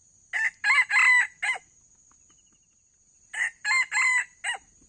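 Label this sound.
rooster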